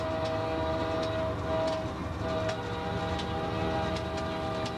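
Diesel locomotive heard from inside its cab while rolling: a steady engine rumble under a steady high whine, with scattered sharp ticks and rattles.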